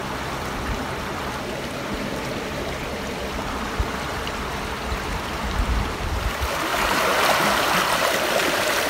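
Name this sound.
river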